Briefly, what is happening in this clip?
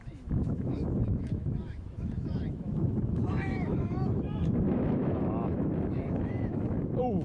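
Wind buffeting the microphone in a low, gusting rumble.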